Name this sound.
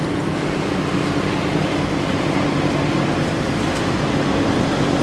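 engine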